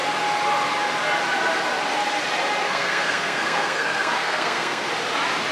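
Steady hum and hiss of background noise in a large indoor public hall, with faint distant voices.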